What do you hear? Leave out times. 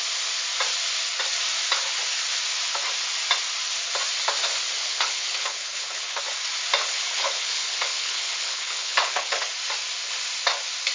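Broccoli sizzling in a hot non-stick wok with a little water just added, giving a steady hiss. A wooden spoon stirs it, scraping and tapping irregularly against the pan.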